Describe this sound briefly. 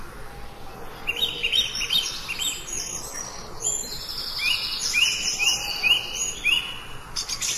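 Several wild birds singing and chirping, overlapping runs of quick, high repeated notes.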